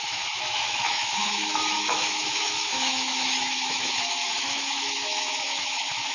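Raw chicken cubes sizzling steadily in hot oil on an iron tawa while a spatula stirs them.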